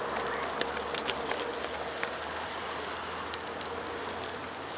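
Bicycle tyres rolling over damp paving stones: a steady hiss with scattered small clicks and rattles.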